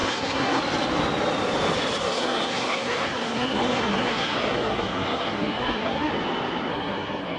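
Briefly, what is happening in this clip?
Boeing 767-336ER's Rolls-Royce RB211-524H engines on final approach passing overhead.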